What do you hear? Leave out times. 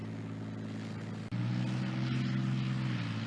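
Leopard 2 tanks' V12 diesel engines running and revving as the tanks move.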